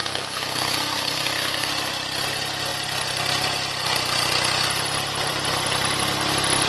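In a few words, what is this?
tractor engine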